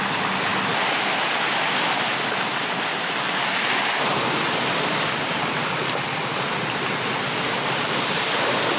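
Ocean surf on the shore, a steady rushing wash that swells and eases every few seconds, with a couple of light taps near the end.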